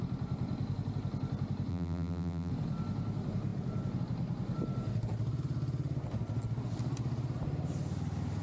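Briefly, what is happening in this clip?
Honda Rebel 500's parallel-twin engine running under way, heard from the rider's seat, its pitch rising and falling as the bike accelerates and eases off in city traffic.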